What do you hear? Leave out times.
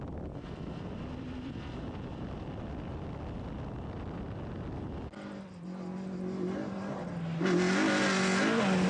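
Renault Clio F2000 gravel rally car. It opens with a steady rush of wind and engine noise on its onboard camera.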